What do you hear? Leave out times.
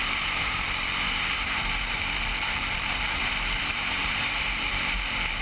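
Briggs & Stratton LO206 single-cylinder four-stroke kart engine running at racing speed, heard from onboard the kart. Its pitch shifts a little as the throttle varies through the corners, under a steady rush of wind noise.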